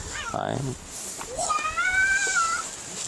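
A single drawn-out animal call about a second long, rising and then falling in pitch. A fainter, shorter call comes just before it.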